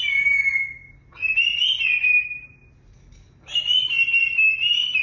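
Parrot whistling: three long, high whistles that waver in pitch, separated by short gaps.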